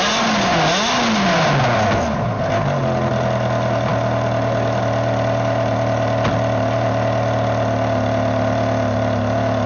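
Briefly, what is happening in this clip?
Ferrari 360 Challenge Stradale's 3.6-litre V8 idling steadily.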